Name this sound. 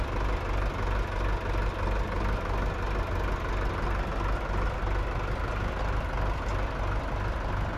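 tractor engine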